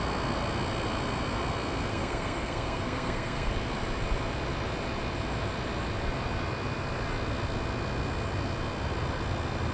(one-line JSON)
{"title": "N Tejon St, Colorado Springs, CO, USA - Outdoor Patio of Wooglins Deli", "date": "2018-03-10 16:36:00", "description": "Recorded in the patio area of Wooglin's Deli on a slightly windy day. The mechanical buzz of appliances, a car starting, and light traffic can be heard.", "latitude": "38.85", "longitude": "-104.82", "altitude": "1844", "timezone": "America/Denver"}